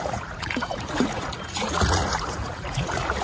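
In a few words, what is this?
kayak paddling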